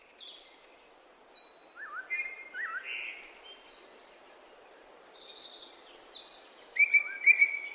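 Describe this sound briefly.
Small birds chirping and calling, several short whistled notes.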